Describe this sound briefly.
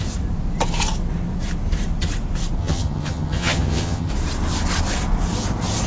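A brush scrubbing and dabbing a wax-in-white-spirit release coat onto a plastiline sculpture.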